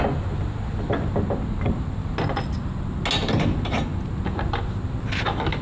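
Aluminium Weigh Safe 180 dual-ball hitch being slid into a pickup's 2.5-inch receiver: a series of clunks, knocks and metal clinks as the shank goes in, loudest about three seconds in.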